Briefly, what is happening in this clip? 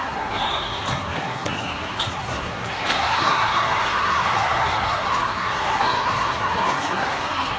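Busy indoor volleyball hall: many voices and player calls, with the thuds of volleyballs being hit and bouncing on the courts, and short high referee whistles.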